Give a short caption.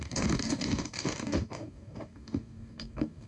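Pokémon trading cards and a plastic card sleeve being handled: irregular bursts of crinkling and rustling with light clicks, pausing briefly a couple of times.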